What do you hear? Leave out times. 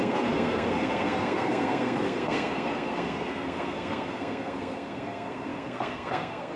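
JR West 115-series electric multiple unit pulling out of a station. Its traction motors whine up in pitch as it accelerates, and its wheels click over rail joints. The sound fades as the train draws away.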